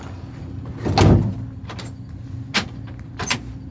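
Tailgate of a Ford Super Duty pickup slammed shut: one heavy metal slam about a second in, followed by three lighter clicks and knocks.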